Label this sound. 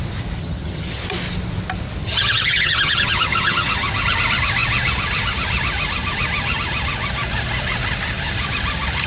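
fish splashing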